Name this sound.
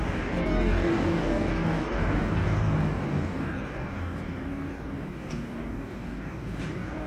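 road traffic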